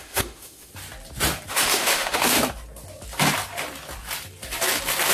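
Plastic grocery packaging crinkling and rustling in several short bursts as packs are handled and set down: a plastic-wrapped pack put on a dresser, then a plastic bag of powdered laundry soap picked up and turned over.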